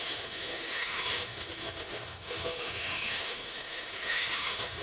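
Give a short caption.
Five-axis CNC machine's spindle carving solid wood with a long cutter: a steady hum under a harsh cutting rasp that swells and eases with each pass.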